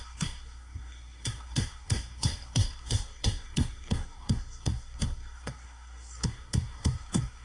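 Small hammer tapping a steel pin into the action of a Zabala double-barrel shotgun, in quick sharp strikes of about three a second. There is a run of four, a brief pause, a long run of about a dozen, then four more near the end.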